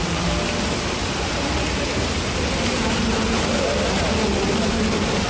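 Steady hiss of heavy rain pouring onto a flooded street, mixed with the rush of floodwater.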